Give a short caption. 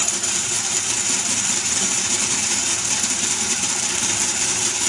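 Merkur metal construction-set model of a single-cylinder engine running.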